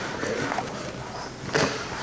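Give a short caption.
Hands stretching and folding a wet sourdough dough, with a handful of light knocks and taps.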